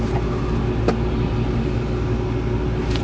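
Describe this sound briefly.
A steady background hum with a constant tone, under a few faint rustles and soft taps of an old paper instruction booklet being picked up and handled.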